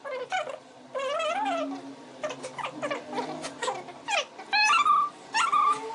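Coloured pencil scratching across a sketch pad and squeaking in short pitched squeals with the strokes, some rising and one wavering.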